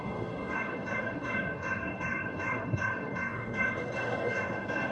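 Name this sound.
train horn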